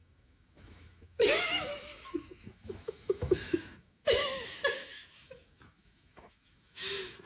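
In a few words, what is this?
laughter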